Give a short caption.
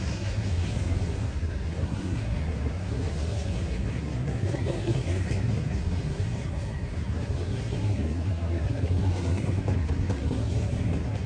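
Norfolk Southern freight train rolling past: a steady heavy rumble of freight-car wheels on the rails.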